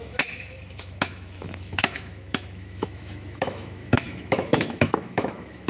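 Heavy cleaver chopping beef ribs on a wooden log block: a dozen or so sharp, irregular blows, coming quicker in the second half.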